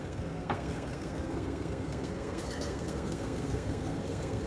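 Seared beef roast and its fat sizzling steadily in a stainless-steel frying pan on low heat as spoonfuls of softened papelón (cane sugar) go in, with a brief louder hiss near the middle. A kitchen extractor fan runs underneath, and there is a light click about a second in.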